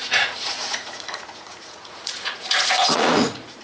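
Metal clattering and scraping as parts are handled against a bare cast-iron diesel engine block, with a louder scraping clunk about three seconds in.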